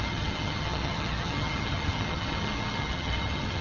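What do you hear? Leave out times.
Electric parking brake motor on a Mercedes-AMG G63 brake caliper, run directly off a 12 V battery, whining steadily as it winds the caliper piston back.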